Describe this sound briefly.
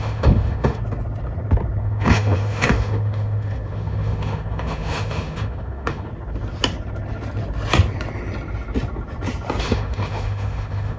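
Small cardboard box and crinkly snack wrappers handled by a toddler: scattered taps, knocks and rustling.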